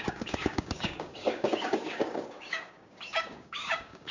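Young meat chickens flapping their wings and squawking as they are caught and handled by hand: a flurry of flapping in the first second, then several short, high squawks.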